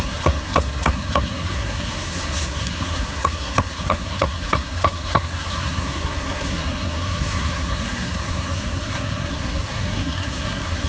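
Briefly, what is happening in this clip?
Cleaver chopping meat on a wooden block: a run of about six quick strikes.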